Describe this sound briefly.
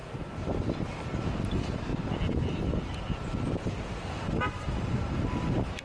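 City street traffic noise.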